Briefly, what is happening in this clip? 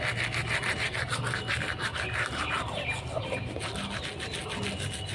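Manual toothbrush scrubbing back and forth over teeth in a foamy, toothpaste-filled mouth.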